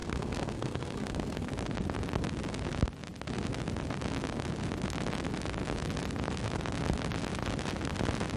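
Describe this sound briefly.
Cassini's plasma-wave data from a faint Saturn ring-plane crossing played as sound: a steady static hiss crackling with the pops of dust particles striking the spacecraft.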